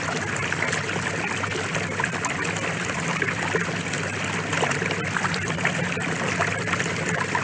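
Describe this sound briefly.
Steady rain: an even hiss of many small drops that keeps up without a break.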